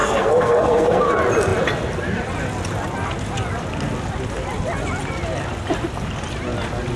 Tempelhofer Feld, Berlin, Deutschland - entrance Oderstr., ambience
entrance to the Tempelhof air field at Oderstraße. closing call of the nearby public pool, people entering and leaving the area, ambience.
(SD702, Audio Technica BP4025)
Berlin, Germany, 21 August 2012, 19:30